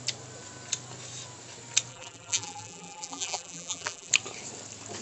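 Close chewing while eating rice and noodles by hand, with a string of short sharp mouth clicks and smacks at irregular intervals.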